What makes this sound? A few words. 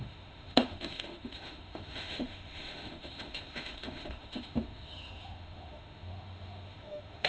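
cat paws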